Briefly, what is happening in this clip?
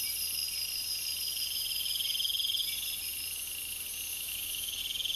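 Night-time woodland sounds.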